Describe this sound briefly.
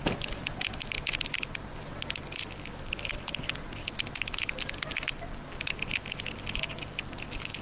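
Close-miked ear-cleaning sounds: irregular soft crackles, clicks and scratches at the opening of the ear canal as it is worked with a tool.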